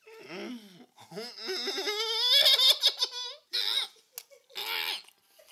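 A man laughing and making wordless vocal sounds with his mouth full, wavering up and down in pitch and loudest in the middle, then a few shorter bursts.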